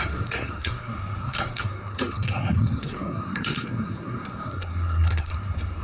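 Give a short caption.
Irregular metallic clicks and clinks of a tubular spark-plug spanner being worked on a two-stroke motorcycle engine's spark plug, taking the plug out to read its colour.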